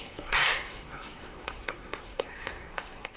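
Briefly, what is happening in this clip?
Steel spoon rapping a raw egg's shell.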